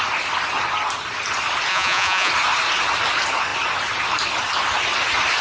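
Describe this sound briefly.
Heavy rain falling outside, a steady even hiss with a few faint ticks of single drops.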